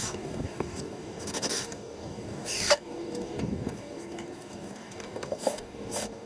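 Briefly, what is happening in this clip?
Cordless drill-driver run in short bursts, driving screws through a metal hinge into a plywood lid, among clicks and knocks of the hardware and tool being handled.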